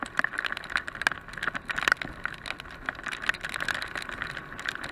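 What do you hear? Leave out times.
Rain striking the action camera on a moving motorcycle, a dense crackle of drop impacts over a rushing hiss, sparse and quiet while stopped.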